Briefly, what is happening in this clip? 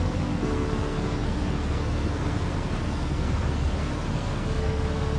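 Rushing creek water running steadily in a close, even hiss.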